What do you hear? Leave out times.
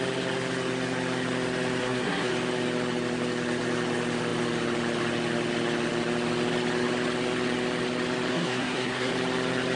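Quicksilver ultralight's pusher engine and propeller droning steadily in flight, the pitch sagging slightly and coming back up a couple of times.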